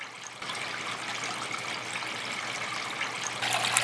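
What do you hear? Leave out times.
Water trickling down through a homemade evaporative cooler's pad and dripping into the reservoir below, over a steady electric motor hum.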